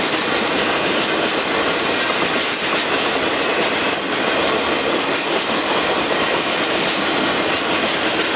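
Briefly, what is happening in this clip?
Union Pacific freight train's boxcars rolling past at close range: the steady, loud noise of steel wheels running on the rails.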